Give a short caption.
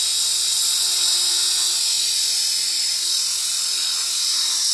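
T-Rex RC helicopter spooling up.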